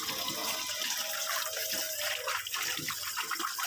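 Tap water running into a plastic bowl in a steel sink while hands swish and splash the water around in it. There is a sharp knock just before the end.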